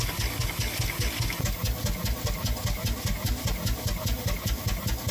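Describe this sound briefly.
Herreshoff triple-expansion marine steam engine running unloaded and non-condensing, with a fast, even beat and steam hissing.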